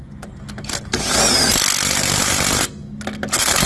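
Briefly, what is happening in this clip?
Avhrit brushless 1/2-inch cordless impact wrench hammering lug nuts back onto a trailer wheel, in a string of on-off bursts.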